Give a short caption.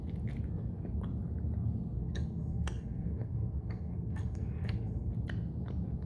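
A person chewing and biting chocolate close to the microphone: irregular crunches and clicks.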